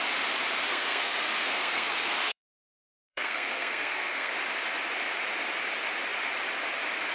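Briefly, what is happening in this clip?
Heavy rain falling steadily on banana leaves and wet garden ground, an even hiss.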